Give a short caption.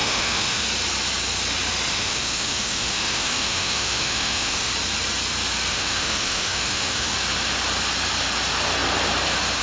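Pressure-washer lance jetting water onto a painted pavement surface: a loud, steady hiss of spray.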